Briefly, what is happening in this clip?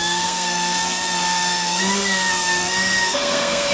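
Steady whir of a fan and shop vacuum running.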